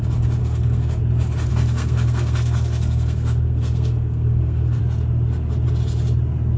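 Small paintbrush dabbing and stroking oil paint onto a stretched canvas: a quick run of light scratchy taps as white highlights go onto a painted wave's foam. A steady low hum runs underneath.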